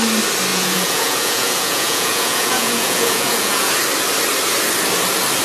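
Handheld hair dryer running steadily: a constant, even rushing hiss.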